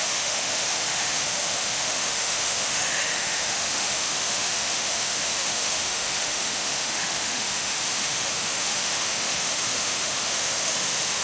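Waterfall in high water roaring over rock ledges: a steady, loud rush of whitewater.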